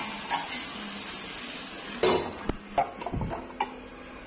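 A stainless steel lid clanks against a metal kadai a few times from about halfway through as it is set on to cover the pan. Under it a steady hiss dies down about two and a half seconds in.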